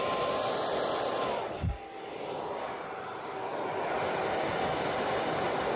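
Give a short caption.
Handheld hair dryer running, a steady rush of air with a thin motor whine, blowing wet acrylic paint outward across a canvas.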